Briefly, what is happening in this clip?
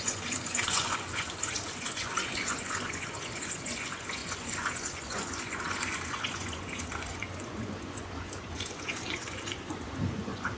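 Water poured in a thin stream onto sliced potatoes and olives in a clay tagine.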